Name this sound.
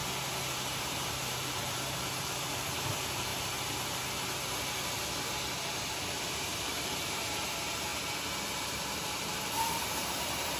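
sawmill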